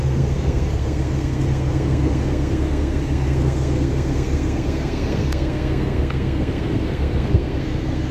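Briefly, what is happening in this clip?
Bus engine and road noise inside the passenger cabin.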